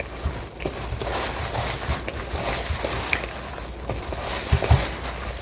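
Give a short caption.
Disposable plastic glove crinkling and a wet, minced Atka mackerel and tofu patty mixture squishing as it is kneaded by hand in a bowl, with irregular soft knocks against the bowl.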